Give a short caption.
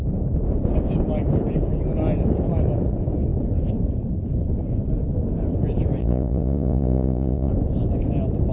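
Loud, steady wind buffeting the camera's microphone, a low rumble that covers everything, with faint voices showing through in places.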